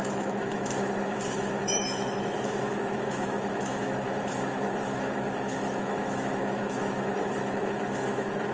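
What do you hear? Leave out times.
13-inch South Bend engine lathe running under power: a steady hum of the motor and geared drive.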